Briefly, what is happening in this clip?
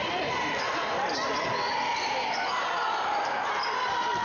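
Basketball bouncing on a hardwood gym floor during play, with many short knocks and the steady chatter of spectators, echoing in a large gym.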